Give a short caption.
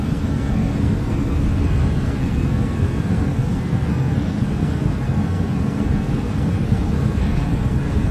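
Steady jet aircraft noise on an airport apron: an even low-heavy rush with a faint high whine, holding level throughout.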